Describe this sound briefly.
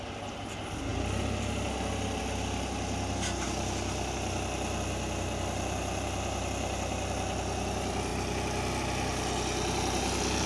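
New Holland 3630 tractor's diesel engine running.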